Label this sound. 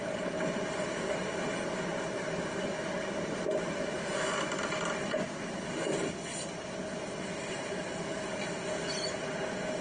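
pole mounting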